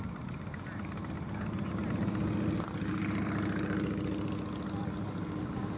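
A group of motorcycles, mostly big V-twin cruisers and touring bikes, riding past slowly in a procession, their engines running at low speed in a steady drone.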